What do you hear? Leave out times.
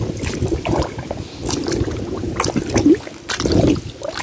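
Irregular squelching, sloshing and knocking of someone moving through mud and shallow water among mangrove roots, with handling knocks on the microphone.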